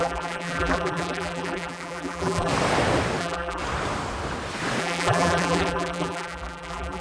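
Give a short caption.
Small waves breaking on a sandy beach and their foam washing up the sand.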